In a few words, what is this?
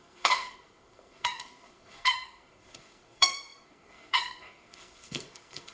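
squeaky toy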